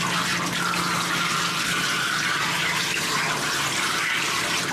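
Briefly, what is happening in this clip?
Water spraying steadily from a handheld bath sprayer into a wet dog's coat in a grooming tub, a continuous hiss of water.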